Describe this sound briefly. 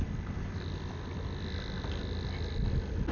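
Pickup truck engine idling with a steady low rumble.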